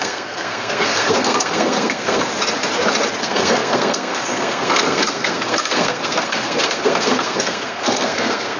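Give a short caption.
Tourist road train rolling slowly, its engine running while the open carriages rattle, with many small clicks and knocks.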